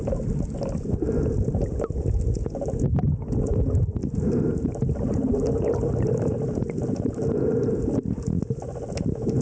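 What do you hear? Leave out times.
Muffled underwater rushing and gurgling of water against a camera held below the surface, dense and low, with many small clicks and knocks throughout.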